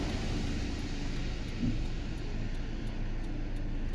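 Car engine idling, a steady low rumble heard from inside the car's cabin.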